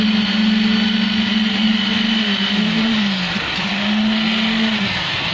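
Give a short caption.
Handheld electric concrete poker vibrator whining steadily.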